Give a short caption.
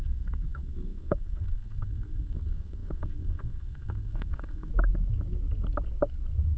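Underwater rumble of water moving past a camera housing.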